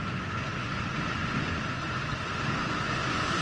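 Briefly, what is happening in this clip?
Töffli moped riding along a road, with loud wind rumble on the microphone and a steady high whine.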